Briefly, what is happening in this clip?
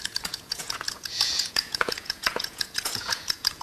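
Salt and pepper grinder being twisted over the pan, a rapid, irregular run of small dry clicks.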